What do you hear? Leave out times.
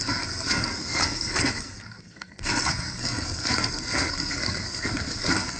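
Whirlpool dishwasher running its wash cycle, heard from inside the tub. A steady low hum comes first.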